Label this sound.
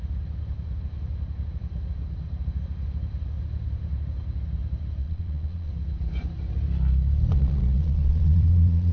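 car engine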